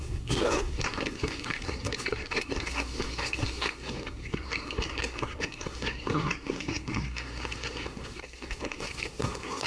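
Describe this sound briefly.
Close-miked eating of a whole cooked king crab: crab shell cracking and snapping in irregular sharp pops, meat torn from the shell, and wet chewing.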